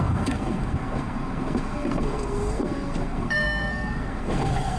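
Power soft top of a 2018 Volkswagen Beetle convertible closing on its overhead switch: mechanical clicks and a short motor whine, then a steady beep lasting about a second. Near the end a steady electric motor whine starts.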